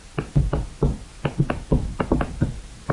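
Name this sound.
stylus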